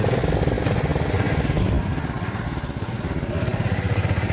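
Small engine running steadily, with an even, fast firing rhythm.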